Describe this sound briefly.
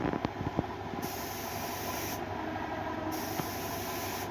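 Industrial sewing machine running steadily with a low hum and hiss as it stitches through padded upholstery fabric, with a few faint knocks.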